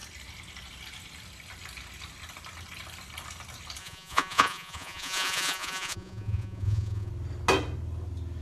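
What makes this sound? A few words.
tap water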